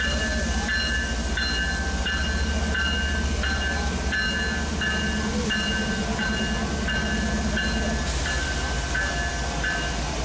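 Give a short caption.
BNSF GE ES44DC and Dash-9 diesel freight locomotives rumbling past at close range.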